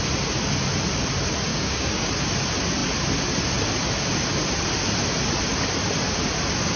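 Steady outdoor forest ambience: an even, unbroken hiss that is strongest in a high band, with no calls or knocks from the grooming monkeys.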